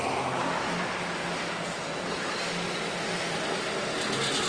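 Diesel locomotive leading a freight train passes directly underneath, its engine running steadily. About four seconds in, as it goes under, a rapid clatter of wheels on the rails joins in.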